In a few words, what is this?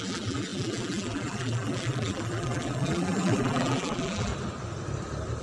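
car engine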